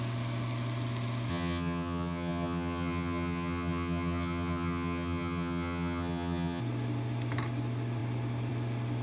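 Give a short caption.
Fried rice with diced ham, carrot and leek sizzling in a frying pan, over a steady low hum.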